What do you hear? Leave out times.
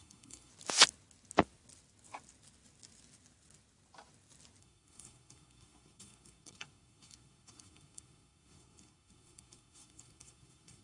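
Plastic toy figures and pieces being handled and set down on a hard surface: scattered light taps and clicks.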